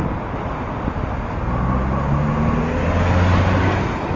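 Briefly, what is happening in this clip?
Town road traffic: cars driving past one after another, each swelling and fading, with a low engine rumble between them.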